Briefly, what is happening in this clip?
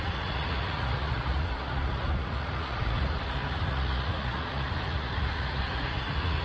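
John Deere S680 combine harvesting corn while unloading on the go, with a John Deere 8R tractor pulling a grain cart alongside: the diesel engines and threshing machinery run in a steady, continuous drone with a heavy low rumble.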